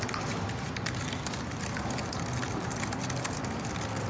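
A spoon stirring pineapple juice mixed with sugar and yeast in a plastic cup, with many small irregular clicks and scrapes as it knocks against the cup wall.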